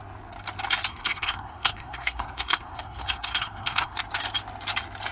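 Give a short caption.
Hard plastic clicking and clacking, rapid and irregular, as plastic fish pieces are handled and pressed into the holes of a toy fishing game board.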